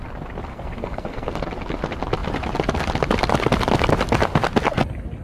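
Rapid footfalls of several sprinters striking a rubber track, growing louder as they approach, loudest as they pass close by, then cutting off suddenly about five seconds in.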